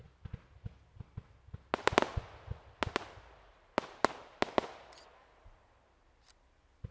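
Aerial fireworks firing. A quick run of dull low thumps is followed by sharp bursting cracks, each with an echoing tail: two about 2 s in, one about 3 s in, and four between 4 and 5 s. Softer thumps follow near the end.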